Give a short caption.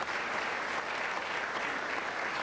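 Audience applauding.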